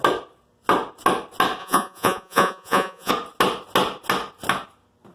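Dead-blow hammer giving the front of a Honda F23A1 engine block light, repeated taps, about three a second, to break the front plate and crank gear loose. The taps pause briefly under half a second in and stop about four and a half seconds in.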